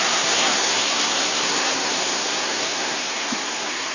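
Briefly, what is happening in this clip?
Dordogne River tidal bore approaching.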